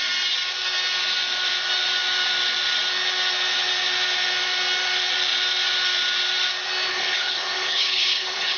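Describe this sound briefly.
Proxxon mains-powered mini drill running at steady speed in a pantograph engraver, its D-cutter milling nickel silver sheet.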